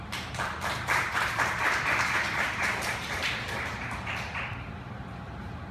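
Audience applause, a dense patter of clapping that swells quickly and dies away about five seconds in, over a steady low hum.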